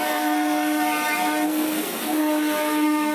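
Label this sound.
train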